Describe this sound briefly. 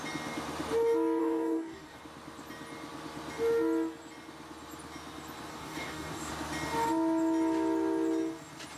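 Budd RDC self-propelled diesel railcar approaching.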